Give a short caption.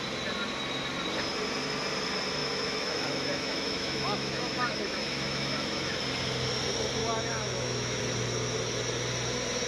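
Mitsubishi Fuso 220PS diesel dump truck engine working under load as the truck crawls through deep mud, its note rising and falling with the throttle and growing louder as it comes close.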